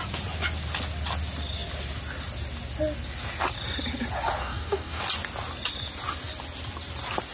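Steady high-pitched drone of insects, with a few scattered clicks and a sharper click about five seconds in.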